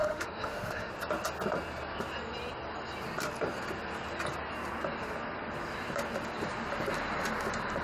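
Plywood panel knocking and scraping against a welded steel go-kart frame as it is fitted into place: scattered sharp knocks, the loudest about five and a half seconds in, over a steady background noise.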